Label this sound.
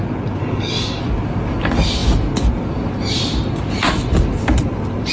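cat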